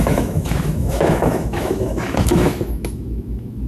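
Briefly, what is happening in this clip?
Irregular knocks, clicks and clunks of hand tools and a compression-tester hose being handled in a car engine bay, over a steady low hum.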